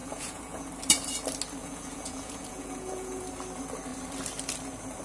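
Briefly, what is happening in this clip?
Handfuls of fresh spinach leaves dropped into a steel pot of boiling water, with soft rustling, patter and light knocks against the pot.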